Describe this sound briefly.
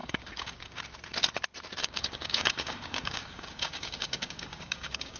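A 36-inch aluminum landscape rake scraping and dragging through dry, powdery dirt, with a run of irregular gritty clicks and ticks as its tines catch small stones.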